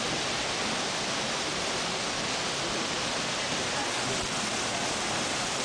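Steady rushing of a tall waterfall plunging into its pool, an even, unbroken roar of falling water.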